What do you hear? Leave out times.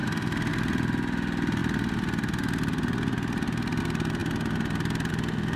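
Single-cylinder diesel engine of a two-wheel walking tractor running steadily under load as it drags a trailer of rice sacks through deep, sticky mud.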